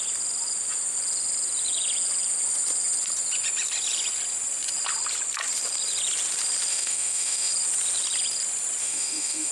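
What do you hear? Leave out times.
Steady high-pitched insect chorus.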